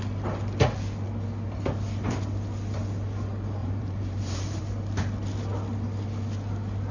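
Kitchen knife slicing geoduck and knocking on a plastic cutting board, a handful of sharp knocks with the loudest about half a second in, over a steady low hum.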